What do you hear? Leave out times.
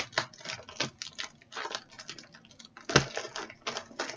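Packaging being torn open and crinkled by hand.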